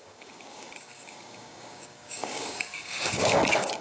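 A golf swing on an uphill lie: a quiet stretch, then a short rushing burst about three and a half seconds in as the club comes through and strikes the ball.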